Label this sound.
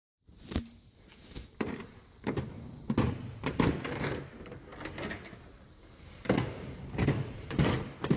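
knocks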